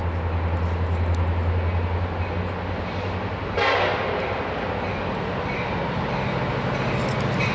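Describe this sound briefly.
CSX SD70ACe diesel-electric locomotive with its 16-cylinder EMD 710 two-stroke engine, approaching and passing close beneath.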